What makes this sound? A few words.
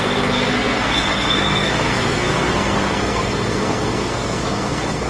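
locomotive engine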